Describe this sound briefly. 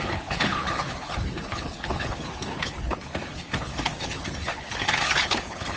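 Lava flow front advancing into burning buildings.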